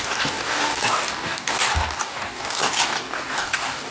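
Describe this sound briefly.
Takeaway food packaging being handled and opened.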